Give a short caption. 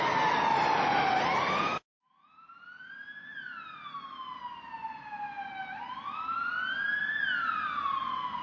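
Emergency vehicle siren wailing.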